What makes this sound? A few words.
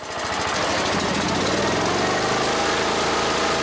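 lawn tractor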